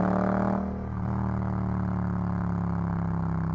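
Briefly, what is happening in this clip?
Yamaha MT-07's parallel-twin engine through an Arrow full exhaust system, pulling hard under acceleration. Its pitch climbs and drops back several times as the rider shifts up through the gears.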